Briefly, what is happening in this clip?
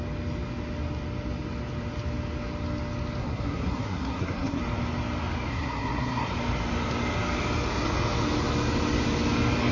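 Several outdoor air-conditioning condenser units running.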